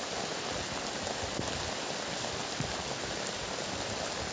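Steady rain falling, an even hiss, with a few louder single drops or taps standing out.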